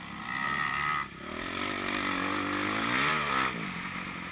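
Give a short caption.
Motocross bike engine being ridden hard, the revs rising and falling again and again through the gears and corners.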